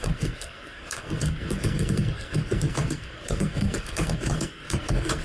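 Computer keyboard typing: a run of quick, faint keystrokes, with a short pause about half a second in.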